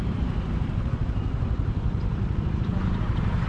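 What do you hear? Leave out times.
Motorcycle engine running at low speed in heavy traffic, under a steady low rumble of surrounding engines and road noise.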